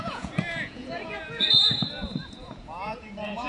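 Players and coaches shouting across a football pitch, with a single referee's whistle blast about one and a half seconds in that lasts about a second and is the loudest sound.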